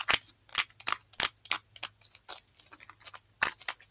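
A hand tool scraping shavings off a dusty blue stick in quick, uneven strokes, about three a second.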